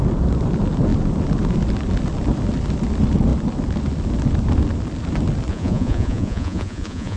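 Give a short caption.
A long roll of thunder over steady rain.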